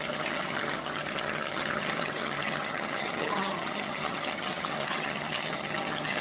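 Pot of mutton curry simmering, a steady bubbling with fine popping ticks, while a wooden spatula stirs through the meat and gravy.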